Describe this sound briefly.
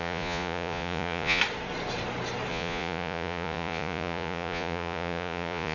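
A slotted spatula mashing and stirring cream cheese into Alfredo sauce in a stainless steel saucepan, knocking against the pan in a few sharp clinks.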